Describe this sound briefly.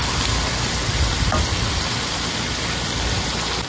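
Duck pieces and yam frying in a stainless steel pan, with a steady sizzle.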